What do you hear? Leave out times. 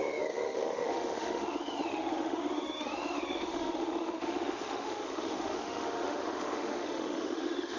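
Radio-controlled model dump trucks driving through mud, their motors and gearing whining and changing pitch as the load rises and falls. The sound changes abruptly several times where one clip cuts to the next.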